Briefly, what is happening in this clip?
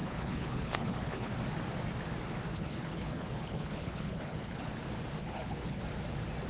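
Evening chorus of crickets: a steady high trill with a regular pulsed chirping just below it.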